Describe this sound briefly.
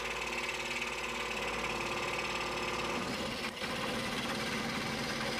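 Scroll saw cutting through a thick block of cherry, a tough cut, the blade running steadily through the wood.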